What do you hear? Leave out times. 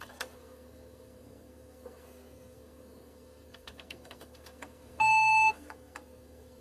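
Keystrokes on an old PC keyboard.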